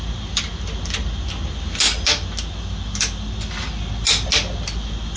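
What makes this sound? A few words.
hand tools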